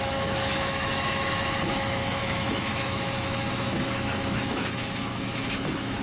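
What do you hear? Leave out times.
A freight train of PCA tank wagons rolling past at close range, with the wheels clicking over the rail joints.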